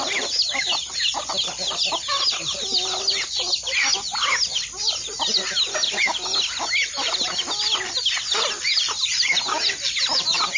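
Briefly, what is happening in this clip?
A flock of chickens clucking as they feed, with many short high chirps running throughout.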